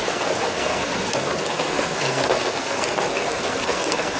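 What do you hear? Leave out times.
Steady rain falling, a continuous hiss scattered with the ticks of individual drops.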